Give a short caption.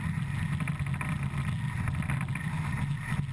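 Škoda-built ČSD steam locomotive 475.179 running at about 100 km/h, heard close beside its driving wheel and rods: a loud, steady rumble that holds even throughout.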